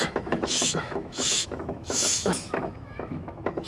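Hand air pump at a public bike repair station, pumped four times to inflate a football: each stroke is a short hiss of air, about one every 0.7 seconds.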